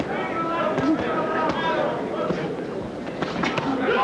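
Boxing arena crowd noise with shouting voices from around the ring, and a few quick sharp knocks near the end.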